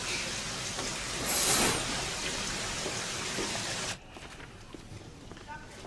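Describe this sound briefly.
Bath tap running into a tub: a steady hiss of water.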